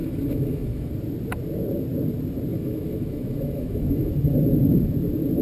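Wind buffeting an action camera's microphone: a low, uneven rumble that gusts a little stronger near the end. A single sharp click about one and a half seconds in.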